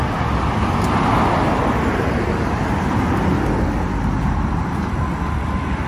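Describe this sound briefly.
Road traffic.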